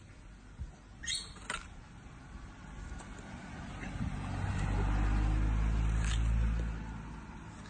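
A motor vehicle passing: a low engine rumble that swells, peaks and fades over several seconds, after a couple of sharp clicks about one and a half seconds in.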